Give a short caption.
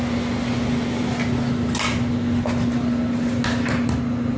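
Eggs cracked open by hand over a plastic bowl: a few sharp taps and cracks of shell.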